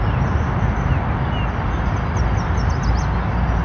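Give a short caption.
Steady outdoor rumble and hiss, with small birds chirping over it.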